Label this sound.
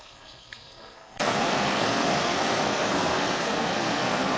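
floodwater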